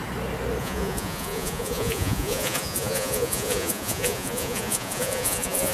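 Border Terrier whining: a steady string of short, high whines, one or two a second.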